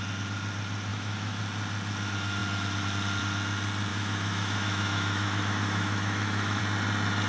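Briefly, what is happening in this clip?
CBT 2600 tractor's turbocharged Mercedes-Benz 352 six-cylinder diesel running steadily while pulling a seven-row planter at work.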